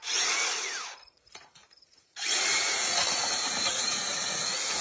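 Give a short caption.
Makita cordless earth auger boring into soil: two short bursts of the motor, a pause.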